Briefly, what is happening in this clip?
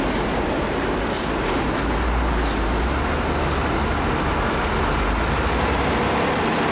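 Heavy diesel engines of a Hyundai Robex 2900LC-3 crawler excavator and a loaded dump truck running steadily while the excavator loads soil.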